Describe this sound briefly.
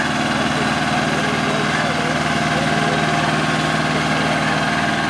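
Air-cooled Deutz diesel tractor engine running steadily under load as the tractor drags a weight-transfer sled, with an even, unchanging note.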